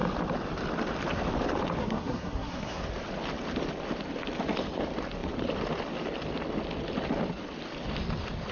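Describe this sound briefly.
Wind rushing over the microphone and tyre noise from an e-bike riding a rough gravel track, with a few louder knocks from bumps scattered through.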